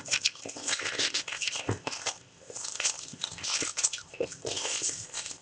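A person chewing balut, a boiled duck embryo, close to the microphone: wet, crunchy chewing with many small clicks and smacks.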